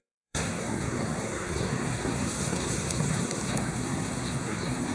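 Outdoor ambience: a steady low rumble with faint, short, high chirps scattered through it. The sound cuts out completely for a moment about half a second in.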